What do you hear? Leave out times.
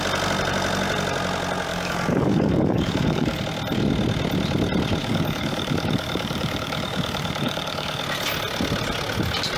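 Farm tractor engine running steadily as it pulls a tined cultivator and seeder across a paddock, with several louder irregular bursts of noise.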